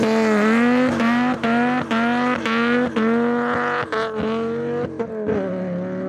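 Dodge Viper V10 engine running hard at high revs, its note held high and broken by brief cuts about twice a second.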